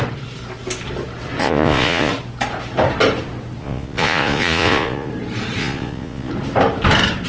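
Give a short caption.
Electric range oven door opened, a glass baking dish slid onto the oven rack and the door shut: a few separate knocks and clunks.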